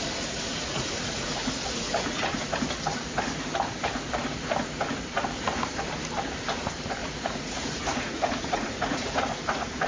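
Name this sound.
dog lapping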